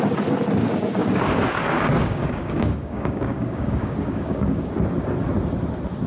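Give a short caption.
A thunderclap cracks loudly and rolls on as a long rumble.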